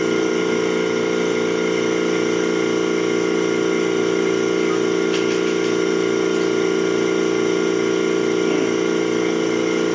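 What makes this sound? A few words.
vacuum pump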